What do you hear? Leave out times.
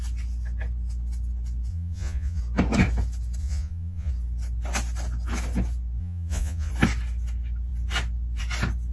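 Irregular light clicks and taps of hollow plastic Easter eggs being handled and knocked together on a craft table, over a steady low hum.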